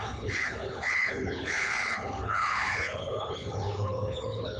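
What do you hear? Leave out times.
Birds calling and chirping.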